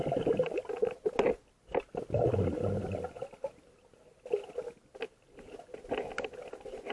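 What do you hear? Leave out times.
Muffled river-water noise picked up by a camera held underwater, coming in bursts.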